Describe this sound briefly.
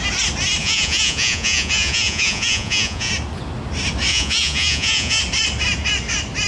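A flock of small parrots calling.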